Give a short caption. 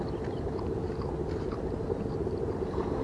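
A steady motor drone, with faint rustling of a paper food wrapper.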